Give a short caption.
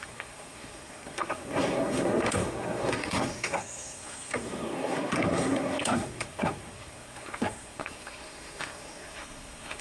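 Handling noise: a run of sharp clicks and knocks.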